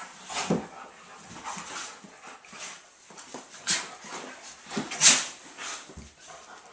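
A German Shepherd and an Akita play-fighting: dog vocal noises mixed with scuffling on the rug, coming in short irregular bursts, the loudest around five seconds in.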